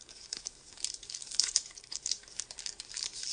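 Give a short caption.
Foil Magic: The Gathering booster pack wrapper crinkling and crackling as it is handled and pulled open.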